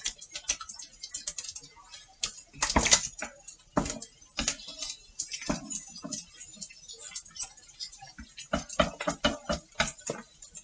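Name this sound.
utensils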